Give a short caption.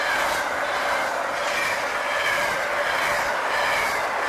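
Container wagons of a long intermodal freight train rolling past at speed: a steady loud rumble of steel wheels on rail, with a regular clickety-clack as the wheelsets pass over the rail joints.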